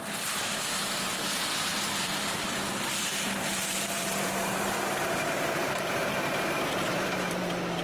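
Volvo XC40 T5 Twin Engine plug-in hybrid SUV driving up on a wet, slushy road, its tyres hissing, louder around two and a half to three and a half seconds in as it comes close, with a steady low hum underneath.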